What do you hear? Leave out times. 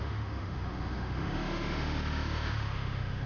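Motorbike traffic passing close on a street.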